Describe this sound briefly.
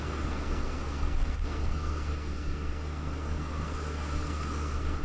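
LiuGong motor grader's diesel engine running under load with a steady low drone and a steady high whine above it.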